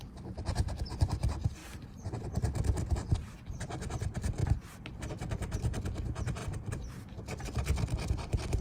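Scratch-off lottery ticket being scratched, its coating scraped away in quick repeated strokes with a few short pauses.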